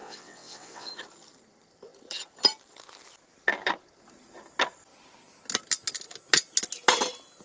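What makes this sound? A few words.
cookware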